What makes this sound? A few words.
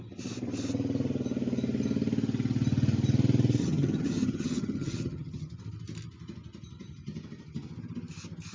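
spray can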